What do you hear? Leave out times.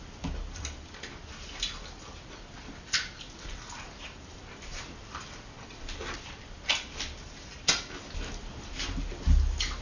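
Close-miked eating sounds of a person eating rice and chicken curry by hand: wet chewing and lip-smacking clicks at an irregular pace, with fingers working the rice on a steel plate.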